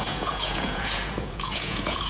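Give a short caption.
Wet sucking and slurping as small marinated snails are pulled off a skewer with the mouth: a quick, uneven run of moist clicks and smacks.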